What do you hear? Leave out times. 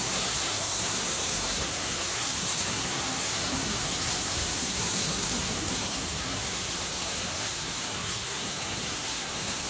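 Heavy rain pouring steadily into a paved courtyard, a dense, even hiss. A deeper rumble swells up a few times underneath it.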